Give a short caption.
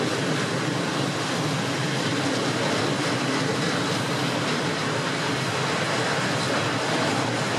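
Freight train of loaded open coal wagons rolling past: a steady, unbroken noise of wagon wheels running on the rails.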